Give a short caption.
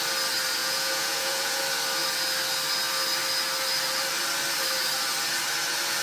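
Handheld angle grinder grinding steel: a steady whine over a gritty rushing noise. It is mixed with the steady rush of a TEKA Filtoo fume extraction unit pulling the sparks through its hose.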